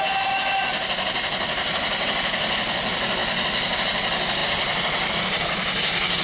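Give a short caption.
Train running, with a steady dense noise throughout.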